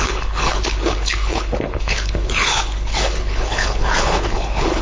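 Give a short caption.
Close-miked crunching, biting and chewing of frozen passion-fruit ice, a dense, irregular crackle of ice breaking between the teeth, over a steady low hum.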